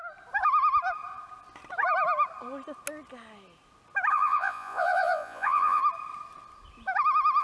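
Common loons giving their tremolo call: a quavering, laughing call repeated in about six short loud phrases.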